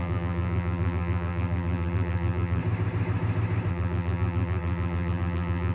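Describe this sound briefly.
Ford F-250's IDI diesel V8 idling steadily, left running to charge the battery.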